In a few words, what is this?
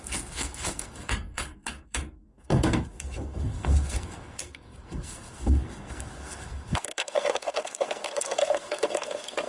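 electric drill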